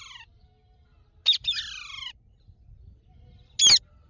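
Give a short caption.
Indian ringneck parrots calling: repeated shrill squawks in short bouts, mixed with calls that slide steeply down in pitch.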